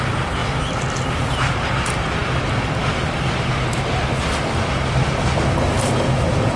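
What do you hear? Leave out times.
Diesel locomotive approaching slowly along a steel truss railway bridge: a steady low engine drone that grows a little louder, with scattered light clicks and clanks.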